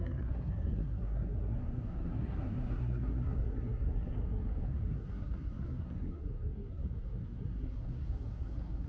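City street traffic: car and motorbike engines running close by in a steady low rumble, easing off a little about halfway through.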